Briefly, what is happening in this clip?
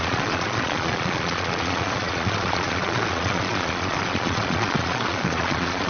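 Steady rushing hiss of running or falling water.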